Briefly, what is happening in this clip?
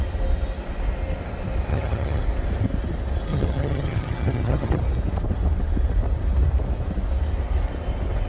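Double-stack intermodal container freight train rolling past close by, its steel wheels running steadily on the rails with a loud low rumble.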